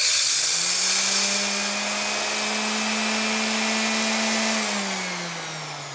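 Old Ryobi random orbit sander switched on and run in the air: it spins up to a steady, high-pitched whine, is switched off about four and a half seconds in, and winds down with falling pitch. The owner says there is stuff clicking inside it and it doesn't sound healthy anymore.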